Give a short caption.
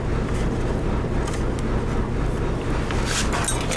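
A steady low hum in the shop.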